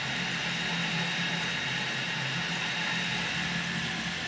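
HyperCube CoreXY 3D printer printing at 70 mm/s: a steady hiss of cooling fans with the stepper motors humming underneath as the head moves.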